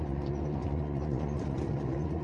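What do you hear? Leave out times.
Inside a moving truck's cab: the engine runs steadily under continuous road noise, with a steady hum and light scattered rattles.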